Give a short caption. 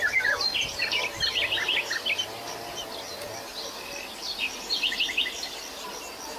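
A chorus of songbirds chirping and trilling: many short, quick phrases and rapid note series that overlap throughout. Underneath runs a low, slowly wavering drone.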